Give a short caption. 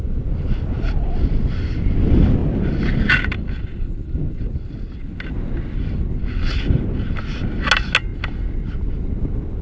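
Airflow buffeting the microphone of a selfie-stick camera in paragliding flight: a loud, low rumble that swells and eases in gusts.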